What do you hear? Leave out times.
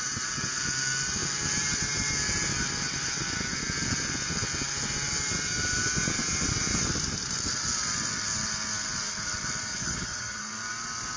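Racing go-kart engine heard onboard at speed.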